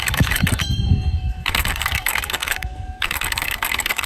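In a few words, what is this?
keyboard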